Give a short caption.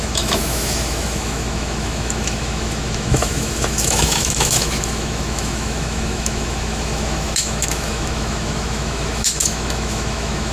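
Hand tools and parts handled on a wooden workbench: scattered sharp clicks and clacks as needle-nose pliers and solder are set down and a fence-charger circuit board and its plastic case are picked up.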